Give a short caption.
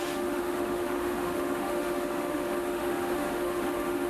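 Steady machine hum of trains at a railway station, a fixed low drone with higher steady tones over it, broken a few times by short hisses of air.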